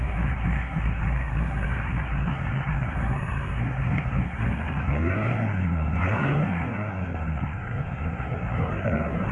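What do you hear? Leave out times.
1947 Ford Super Deluxe's 239 cubic inch flathead V8, fitted with Offenhauser heads and a Holley four-barrel carburettor, idling steadily.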